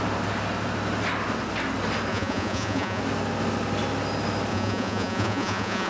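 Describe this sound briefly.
Menck M154 cable crane's diesel engine running steadily under load while its clamshell grab works, with irregular knocks and clatter of broken masonry and rubble.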